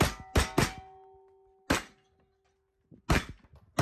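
AR-style rifle firing: four quick shots in the first second, then three single shots spaced about a second apart. After the first string a steel target rings on with a steady clang that lasts about two seconds.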